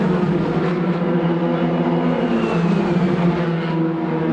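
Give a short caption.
Several Formula 3 race cars' two-litre four-cylinder engines running together at a mostly steady pitch.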